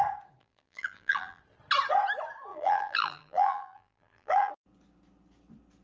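Corgi puppy giving about ten short, high yapping barks, each dropping in pitch, in protest at being kissed. About four and a half seconds in, the barking stops abruptly and only a faint steady low hum remains.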